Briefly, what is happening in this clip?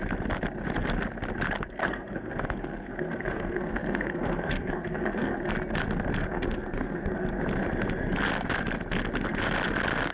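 Mountain bike ridden over a dirt singletrack, heard from a camera on the rider or bike: a steady rumble of tyres on dirt with constant rattles and knocks from bumps, and wind buffeting the microphone.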